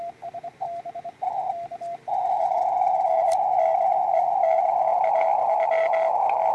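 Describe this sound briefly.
Morse code (CW) on 20 m from a Small Wonder Labs SW20 QRP transceiver: a single steady tone of about 700 Hz keyed in dots and dashes.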